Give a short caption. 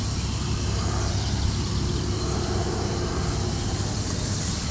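Steady, low outdoor background rumble, with no siren sounding.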